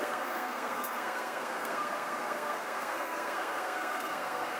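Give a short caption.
1:22.5-scale model trains running on the layout, with a steady rolling rumble of wheels on track and a faint motor whine.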